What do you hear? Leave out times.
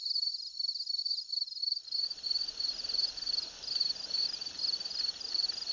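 Outdoor insect chorus.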